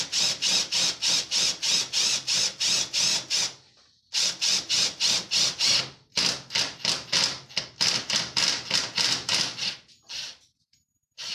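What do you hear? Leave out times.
Craftsman cordless drill/driver driving screws into a metal cabinet panel.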